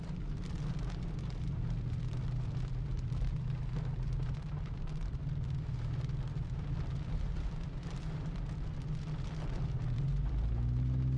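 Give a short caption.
A car's engine and road noise while driving, heard from inside the car.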